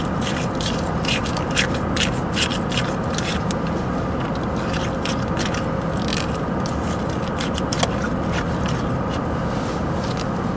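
Hands rummaging beside a car seat: a quick run of small clicks, crinkles and scrapes, several a second, thinning out near the end, over a steady low hum.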